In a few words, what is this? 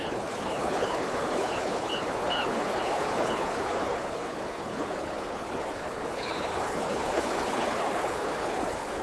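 nature ambience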